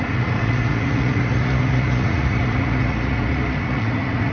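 Steady low mechanical hum with a fainter high whine above it.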